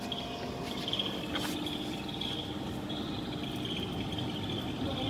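FR900 continuous band sealer running with its heater off, the conveyor and drive still turning to cool the sealing bands: a steady motor hum with a high, wavering whine. A single click about a second in.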